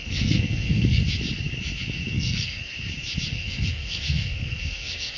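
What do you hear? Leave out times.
Night chorus of crickets and other insects: a steady high trill with pulsing chirps above it, over a low, uneven rumble that swells and fades.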